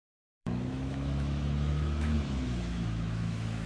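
A motor vehicle's engine running nearby with a steady low hum that drops slightly in pitch about halfway through, over wind noise on the microphone. The sound starts abruptly just under a second in.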